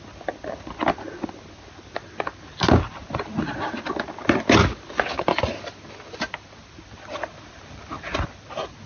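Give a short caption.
Cardboard statue box being handled and opened by hand: scattered scrapes, rustles and clicks.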